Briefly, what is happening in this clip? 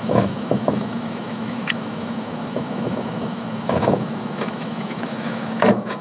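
Crickets chirping in a steady high trill.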